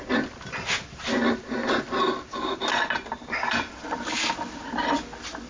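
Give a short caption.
A keyway broach being forced down through a steel flywheel hub by a hand press. It makes a string of irregular rasping scrapes and sharp clicks.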